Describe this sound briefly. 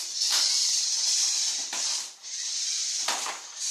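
VEX IQ robots' motors and plastic gear trains whirring hard as they drive up onto the tilting bridge, in stretches with several short pauses.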